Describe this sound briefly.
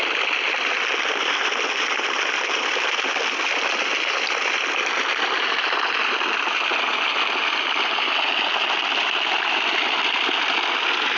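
Water gushing steadily from a solar-powered irrigation pump's outlet pipe.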